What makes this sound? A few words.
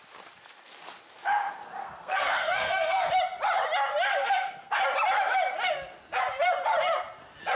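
dog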